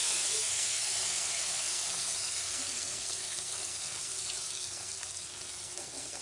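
Small mourola fish sizzling as they fry in hot mustard oil in a wok: a loud hiss, loudest at first and slowly fading as the fish settle in the oil.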